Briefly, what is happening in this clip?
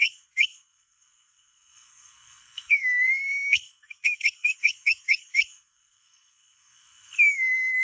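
Capybara call whistle (pio) blown in groups of whistled notes to lure capybaras.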